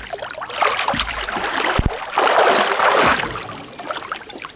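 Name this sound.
water splashing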